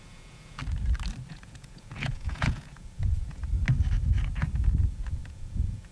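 Camcorder handling noise: low rumbling buffets of wind on the microphone with scattered bumps and clicks as the camera is moved, the sharpest click about two and a half seconds in, over a steady background hiss.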